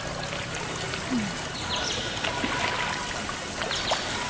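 Seawater lapping and trickling around people wading chest-deep, close to the microphone, with small splashes.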